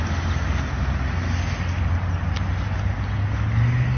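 Steady low engine hum, rising a little in pitch near the end.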